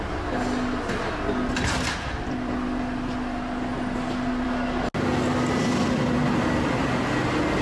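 Workshop machinery running: a belt-driven flywheel power press with a steady hum and a sharp clank about two seconds in, then, after a break just past halfway, steady general machine noise of a press shop.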